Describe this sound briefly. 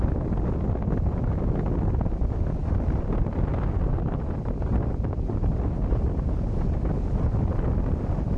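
Strong sea wind buffeting the microphone in a steady low rumble, with the wash of breaking surf swelling underneath a few times.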